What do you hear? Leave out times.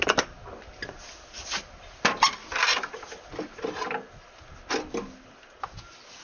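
Cookware and wooden utensils being handled: several sharp knocks and clatters with scraping in between.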